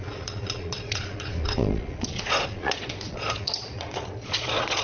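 Small steel parts clinking and scraping as they are handled, a scatter of light metallic clicks, some ringing briefly, with a dull knock about two seconds in. A faint steady low hum sits underneath.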